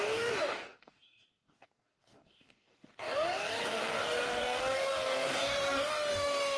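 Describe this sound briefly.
Kobalt 80-volt battery chainsaw.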